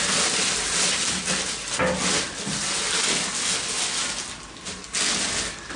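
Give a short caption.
Clear plastic protective bag crinkling and rustling as it is pulled off a computer case, in uneven bursts.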